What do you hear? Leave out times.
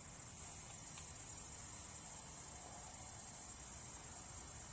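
Cicada buzzing.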